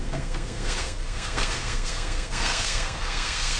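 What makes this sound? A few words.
handling noise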